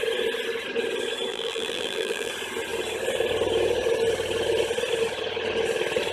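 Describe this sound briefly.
Cordless drill spinning the basket of a plastic salad spinner.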